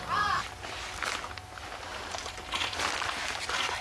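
A crow caws once, faintly, about half a second in. Then come soft, scattered rustles and scuffs of handling, a little louder near the end.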